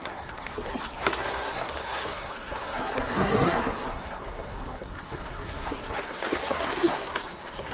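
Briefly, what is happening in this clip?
Small sea waves washing up on a beach and draining back, each swelling and fading away at irregular intervals. The sound is quiet, over a low steady rumble.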